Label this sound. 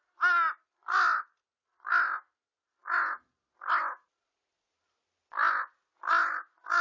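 crow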